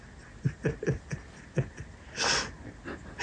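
Boots on wooden stairs: a few knocks on the steps, with short, breathy huffs from the climber.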